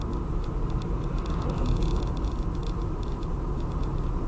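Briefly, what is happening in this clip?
Steady low rumble of engine and road noise inside a moving car's cabin.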